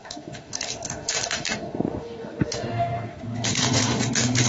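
Clear cellophane shrink-wrap crinkling and tearing as it is pulled off a small perfume box, in scattered faint crackles. A low steady hum comes in about three seconds in.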